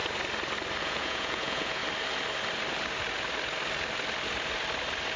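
Steady turbine whine and rotor noise of an Agusta-Bell AB 412 helicopter in flight, heard from on board.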